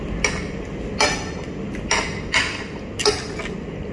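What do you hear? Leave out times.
Metal spoon and fork clinking against a ceramic plate while eating, about six sharp, irregularly spaced clinks.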